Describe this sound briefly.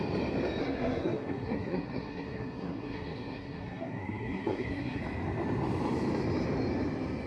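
Covered hopper freight cars rolling past on the rails: a steady rumble of wheels on track that swells and eases, with thin, high metallic squeals from the wheels running through it.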